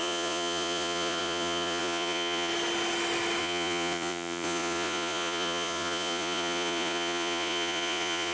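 Greenworks 80V cordless jet leaf blower spinning up in about half a second with a rising whine, then running steadily at its normal, non-turbo setting: a steady whine over a rush of air.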